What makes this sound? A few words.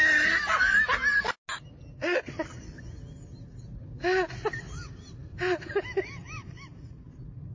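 laughter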